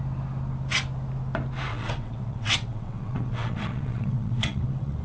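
Bristle chip brush dabbing and stroking thick marine epoxy into gelcoat cracks on a fiberglass canoe hull: a string of short, scratchy brush strokes over a steady low hum.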